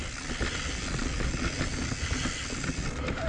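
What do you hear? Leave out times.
Commencal full-suspension mountain bike rolling over a rooty dirt trail: steady rumble from tyres and wind, with scattered rattles and knocks from the bike, and a faint whine that wavers in pitch throughout.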